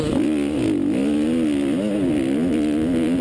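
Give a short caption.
Motocross bike engine at race pace, its pitch rising and falling over and over as the rider accelerates, shifts and backs off around the track.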